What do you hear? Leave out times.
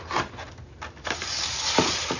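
Hot Wheels blister-pack cards and cardboard being handled and slid into the slots of a cardboard display rack: a few light taps and clicks.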